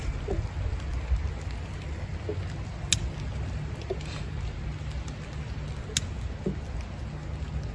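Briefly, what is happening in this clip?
Sticks and kindling being handled in a stone fire pit.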